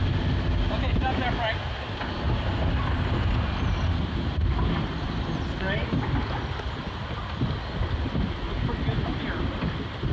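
A vehicle engine idling with a low hum that fades after the first second or so. Uneven low rumbling and faint distant voices run underneath.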